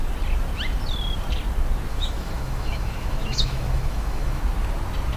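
Birds calling outdoors with short, high chirps and quick whistled notes scattered through, over a steady low rumble.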